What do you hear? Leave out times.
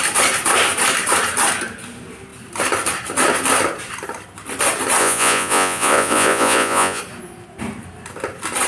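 Bottle gourd being grated on a flat metal grater: rapid grating strokes in four bursts with short pauses between.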